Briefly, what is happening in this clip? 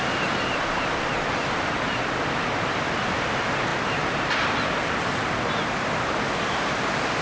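Steady rushing of Baltic Sea surf mixed with wind.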